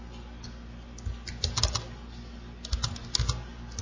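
Computer keyboard typing: two short runs of quiet keystrokes, one about one and a half seconds in and another around three seconds in.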